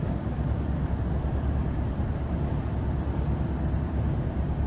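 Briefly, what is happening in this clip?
Chao Phraya express boat's diesel engine running steadily under way, a low drone, with water rushing and splashing past the hull.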